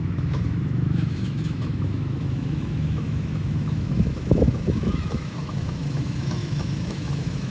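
Motorcycle engine running steadily, a low pulsing rumble, with a few louder low thumps about halfway through.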